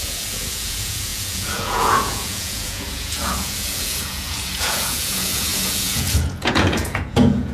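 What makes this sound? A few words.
hiss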